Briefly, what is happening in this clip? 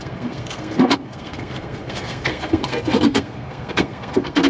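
Irregular knocks, clicks and scraping of hand work on a motorcycle's steel frame and fuel tank as the tank is worked loose.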